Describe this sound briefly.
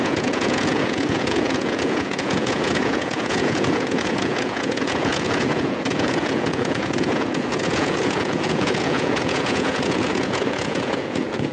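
Firecrackers packed inside a burning Ravana effigy going off together in a dense, unbroken rattle of bangs and crackles.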